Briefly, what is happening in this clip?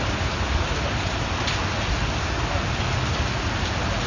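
Steady rain falling on a station platform and its roof, an even hiss with a low rumble underneath.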